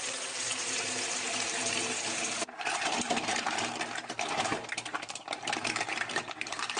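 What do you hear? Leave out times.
A few quick clicks of salt being shaken into a stainless steel bowl.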